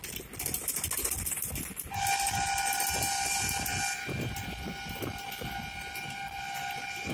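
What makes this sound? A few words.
vehicle horn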